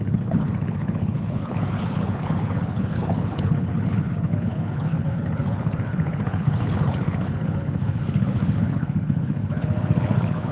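Steady low rumble of a large passenger ship under way, mixed with wind buffeting the microphone.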